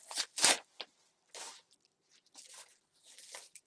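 Packaging being handled and torn open by hand: a run of short, irregular crackly noises, the loudest about half a second in.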